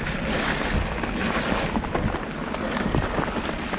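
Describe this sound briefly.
Mountain bike descending a wet trail in the rain, heard through a GoPro microphone: a steady rush of wind and tyre noise, broken by frequent knocks and rattles from the bike over rough ground.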